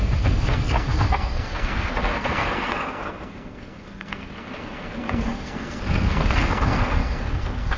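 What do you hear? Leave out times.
Wind buffeting the microphone over tyres rolling on dirt and gravel during a fast mountain bike descent on singletrack, with scattered clicks and rattles from the bike.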